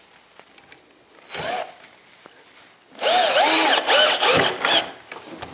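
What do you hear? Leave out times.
Cordless drill-driver working into a wooden chair frame.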